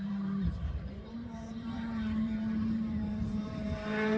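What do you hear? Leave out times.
Hyundai Rally2 car's turbocharged four-cylinder engine at full power on a gravel stage.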